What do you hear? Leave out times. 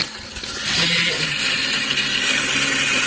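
Metal toy gyroscope spinning fast on a stand, a steady whir from its spinning rotor and pivot point.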